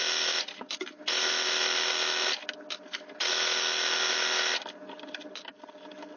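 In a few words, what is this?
sewing machine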